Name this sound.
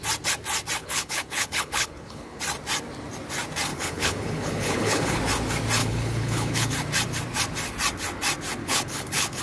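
hand saw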